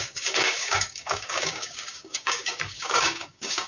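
Hands working a quartz room heater's sheet-metal reflector plate, pushing a small metal stopper clip onto the heating rod's end: several short metallic clicks and scrapes.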